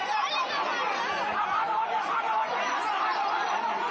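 A crowd of many overlapping voices chattering and calling out at once, a steady loud babble.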